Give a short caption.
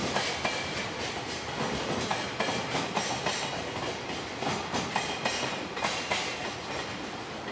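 Koki container flat wagons of a JR Freight train rolling through without stopping.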